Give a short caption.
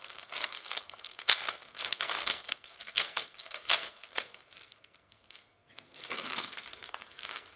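A thin plastic packet holding foil balloons crinkling and rustling as it is handled and opened by hand.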